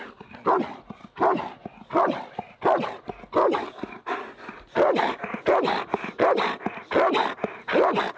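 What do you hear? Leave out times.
German Shepherd Dog giving a steady bark-and-hold at a helper in the blind: the repeated barking signals that the dog has found the helper and is holding him there.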